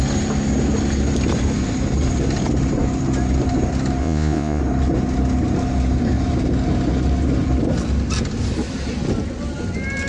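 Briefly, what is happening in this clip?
Car driving slowly over a rough dirt road, heard from inside the cabin.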